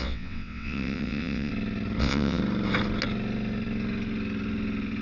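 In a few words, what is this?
ATV engine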